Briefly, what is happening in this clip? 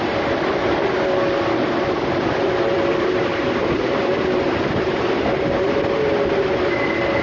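New Moscow metro train running.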